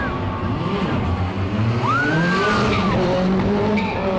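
A rally car's engine revving hard, its pitch climbing and dropping with gear changes and throttle, with a sharp rise and fall about two seconds in, over the hiss of tyres skidding on the tarmac.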